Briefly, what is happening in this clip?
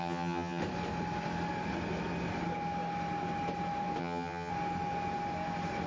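Narrow-gauge diesel locomotive running along the line, heard from its front platform: steady engine drone and wheel-on-rail running noise with a steady high whine.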